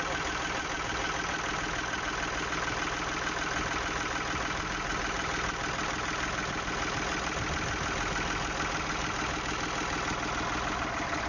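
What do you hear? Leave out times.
Ford New Holland 3630 tractor's three-cylinder diesel engine idling steadily.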